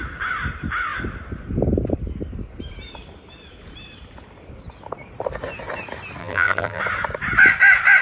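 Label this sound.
crow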